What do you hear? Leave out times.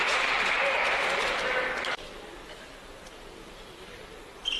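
Two table tennis rallies.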